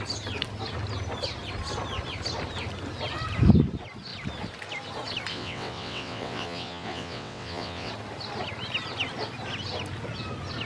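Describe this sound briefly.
A flock of ducklings peeping constantly, many short high chirps overlapping.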